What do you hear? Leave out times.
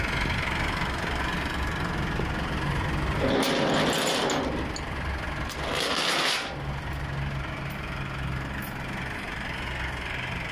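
Massey Ferguson tractor's diesel engine running steadily as the tractor sits on a flatbed trailer during loading.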